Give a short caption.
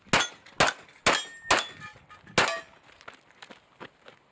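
Pistol shots fired in quick strings of about five.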